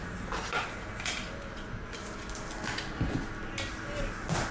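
Trading cards and rigid plastic top loaders being handled on a table: a scatter of light clicks and taps, with one sharper tap about four and a half seconds in.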